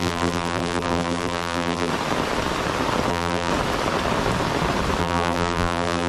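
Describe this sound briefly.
Heavy rain falling steadily, a dense even hiss of drops on the ground and vegetation.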